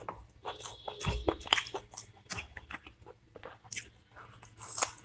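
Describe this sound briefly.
Close-miked eating: repeated crunchy bites and chewing in an irregular run.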